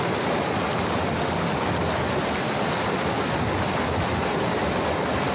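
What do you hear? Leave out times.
Stream water pouring down a small stepped cascade of rock ledges into foaming pools, a steady, even rush of splashing water.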